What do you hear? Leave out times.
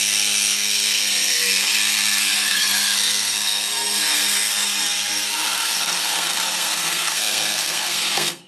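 Handheld power cutting tool running steadily under load, cutting through the truck's steel exhaust pipe to take out the muffler for a muffler delete.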